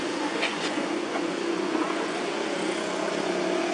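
A motor engine running with a steady hum, holding a fairly even pitch throughout.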